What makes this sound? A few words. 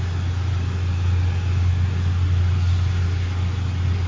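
motor hum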